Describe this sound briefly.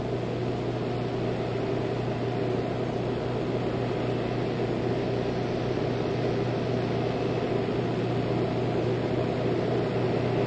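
Steady rushing noise of an approaching aircraft over a low steady hum, growing gradually louder throughout.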